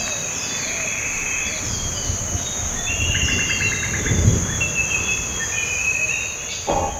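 Steady high-pitched drone of insects with birds chirping over it, short falling calls and quick repeated notes. A low rumble swells briefly around the middle.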